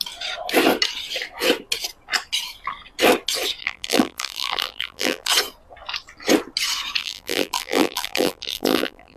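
Close-miked eating sounds of noodles: repeated wet slurps and chewing, with chopsticks clicking and scraping against a pan.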